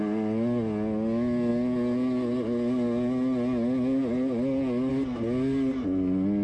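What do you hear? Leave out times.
KTM 300 TPI two-stroke dirt bike engine pulling hard up a steep hill climb, held at high revs with a wavering pitch.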